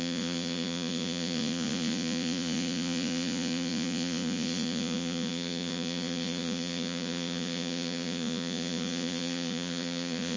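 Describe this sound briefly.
Quadcopter's electric motors and propellers droning steadily, heard up close from the onboard camera.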